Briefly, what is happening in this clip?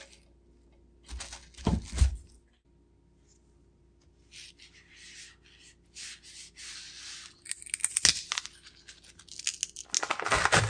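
Close handling sounds of carbon fiber lamination with gloved hands: crinkling and rubbing of fabric and film over a resin-wet carbon fiber sheet.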